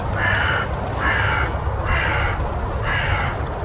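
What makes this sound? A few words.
crow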